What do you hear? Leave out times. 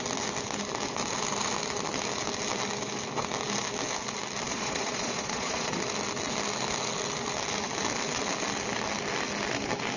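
Hobart Handler 120 wire-feed welder running flux-core wire.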